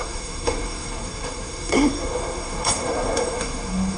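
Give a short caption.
Screwdriver tapping against a chrome basin mixer tap: about six small, faint, unevenly spaced clicks.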